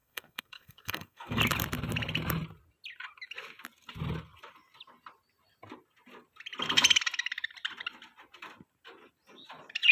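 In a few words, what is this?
budgie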